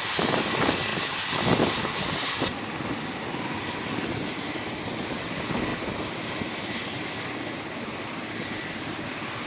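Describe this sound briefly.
T-45 Goshawk jet trainer's turbofan engine running at idle with a steady high-pitched turbine whine over a rushing roar.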